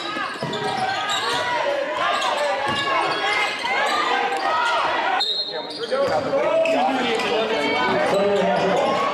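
Indoor basketball game: a ball bouncing on the hardwood court, with overlapping spectators' and players' voices and sharp squeaks and knocks throughout, echoing in the gym. The sound briefly drops away a little past halfway.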